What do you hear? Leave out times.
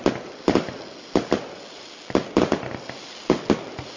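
Fireworks bursting in a dense, rapid string of bangs over continuous crackle.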